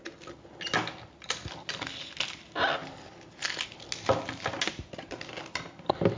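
Power supply's bundled cables being unrolled by hand: irregular crinkling and rustling with short clicks.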